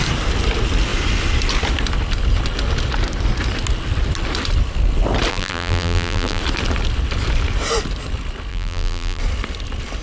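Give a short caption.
Mountain bike descending a dirt trail at speed: wind buffets the chest-mounted microphone with a deep rumble over the noise of tyres on dirt and the rattle of the bike.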